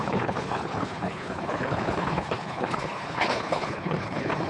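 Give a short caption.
Moving train heard from on board: the carriage rumbling and rattling.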